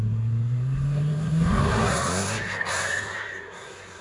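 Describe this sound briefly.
Dodge Charger accelerating hard away.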